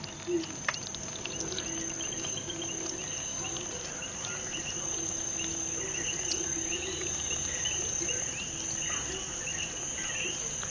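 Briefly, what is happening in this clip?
Insect chorus.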